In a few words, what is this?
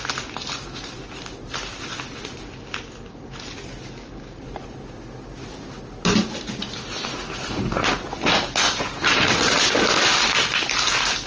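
paper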